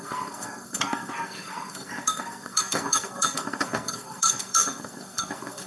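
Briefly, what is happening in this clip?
A utensil stirring and clinking against a pot of melting ground-up soap, in scattered short clicks over a steady low hum.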